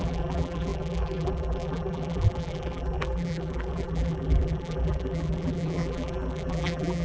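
Fishing boat's engine running at a steady pace, heard on board, with water and wind noise over it. A single short thump a little under two and a half seconds in.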